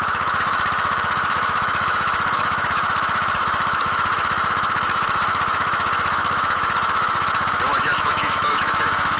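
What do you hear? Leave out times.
Bolens lawn tractor engine running steadily, with a constant high hum over it.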